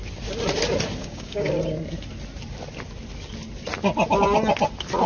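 Fishing cormorants calling, with a few scattered calls and then a louder run of wavering calls about four seconds in.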